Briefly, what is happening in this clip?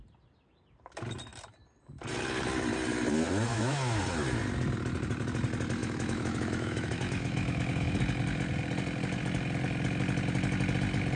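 Husqvarna 372XP big-bore two-stroke chainsaw, fitted with a higher-compression 272XP pop-up piston, being pull-started.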